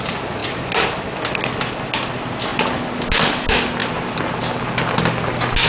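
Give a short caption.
A wood fire crackling in a kitchen cookstove's firebox: irregular sharp cracks and pops, some loud and many faint.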